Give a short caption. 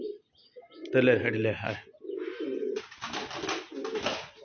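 Domestic pigeons cooing, a steady run of low, repeated coos.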